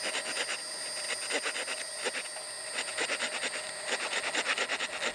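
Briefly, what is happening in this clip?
Small saw blade of a Swiss Army knife sawing a V-notch into a willow fire-board: a long run of short, quick back-and-forth strokes. The notch is cut to the burn hole to collect the dust for a bow-drill ember.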